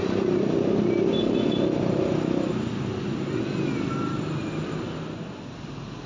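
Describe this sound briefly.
Road traffic.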